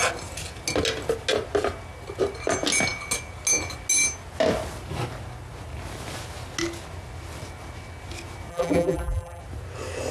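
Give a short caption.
Irregular clinks and clatters of hard objects, with short ringing after some of them.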